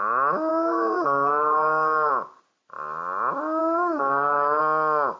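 A man imitating a cow's moo through a hand cupped over his mouth and nose: two long lowing calls, each sliding down in pitch at the start, then held steady before falling away.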